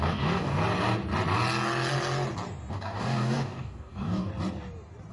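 Monster truck engine revving hard over and over, its pitch climbing and dropping as the truck drives across the dirt arena.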